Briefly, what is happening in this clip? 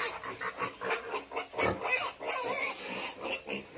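A sow and her litter of piglets at suckling: a steady stream of short grunts and snuffles.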